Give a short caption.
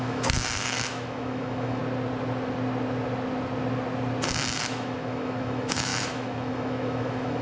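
Wire-feed (MIG) welder tack-welding steel.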